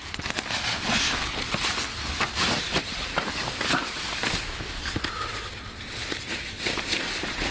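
Close, crackly rustling and scraping of a dark jacket being pulled off and handled, with a knife shaving wood into curls at the start.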